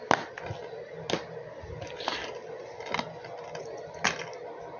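Plastic DVD cases clicking and knocking as they are handled and set down: about five sharp clicks roughly a second apart, over a faint steady hum.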